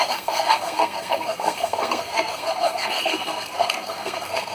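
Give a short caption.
Wooden spoon stirring and working a thick, sticky cornflour paste in a steel pan, a continuous run of quick, irregular wet strokes as yellow food colour is mixed through.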